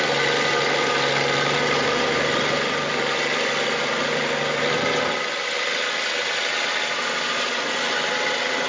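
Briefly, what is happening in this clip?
1978 Versatile 875 articulated four-wheel-drive tractor's Cummins six-cylinder diesel working under load as it pushes silage rye with its front blade.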